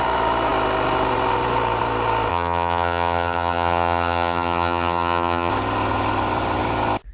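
AdoreTrip battery-powered portable air compressor running steadily, inflating a car tire, then cutting off suddenly near the end.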